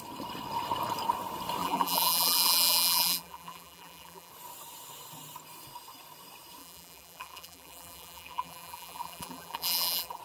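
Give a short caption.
Scuba diver breathing through a regulator underwater.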